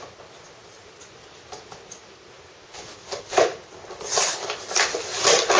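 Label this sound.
plastic packaging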